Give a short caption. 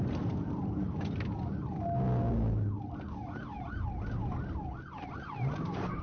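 Police patrol car's siren over loud engine and road noise heard inside the cruiser at about 80 mph.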